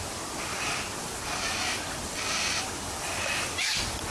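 Yellow-tailed black cockatoos calling, a faint call repeating about once a second, then one loud harsh screech near the end, followed by two sharp clicks.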